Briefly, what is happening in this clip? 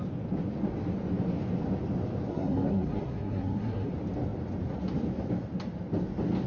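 A Tatra-Yug K1M8 tram running along the track, heard from inside the passenger saloon: a steady rumble of wheels on rails.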